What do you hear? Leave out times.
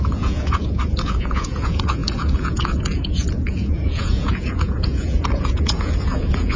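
A baby macaque chewing and nibbling on a small piece of food: many quick, irregular mouth clicks over a steady low rumble.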